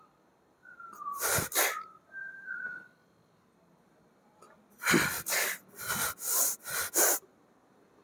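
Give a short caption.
Forceful, hissing exhales of a man straining through heavy flat dumbbell bench-press reps, with thin whistling tones in the breath between the first few.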